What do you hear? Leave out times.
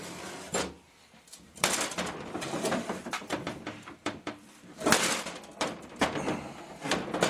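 Rag rubbing and scattered knocks and clunks as hands work around an SM465 transmission case on a workbench.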